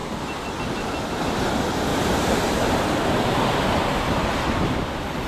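Sea surf washing in, with wind buffeting the microphone; the wash swells about two seconds in and eases off near the end.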